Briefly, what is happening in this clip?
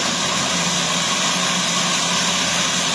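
Kubota DC70 crawler combine harvester's diesel engine running steadily under load while it cuts and threshes corn, growing slightly louder as the machine approaches.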